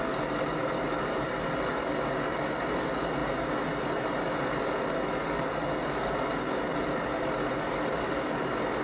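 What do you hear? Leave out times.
Brass pressurised liquid-fuel blowtorch burning at full flame, a loud steady rushing noise that does not change.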